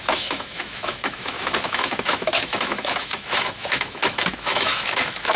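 Screwdriver turning a screw out of the plastic centre-console trim: a run of quick, irregular small clicks and scrapes, a little louder near the end.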